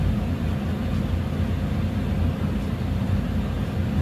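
Workshop furnace running: a steady low rumble with a faint hum above it.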